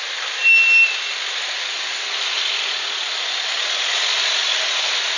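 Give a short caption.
Cars driving over a level crossing, with tyre and engine noise growing louder as traffic passes.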